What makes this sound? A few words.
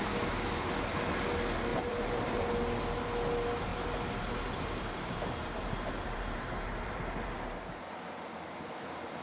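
train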